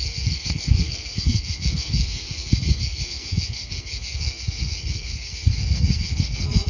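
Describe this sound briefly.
A steady, high-pitched chorus of insects with a fast pulsing texture.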